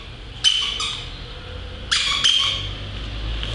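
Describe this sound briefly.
Squeaky plush dog toy being squeezed: a few separate high squeaks.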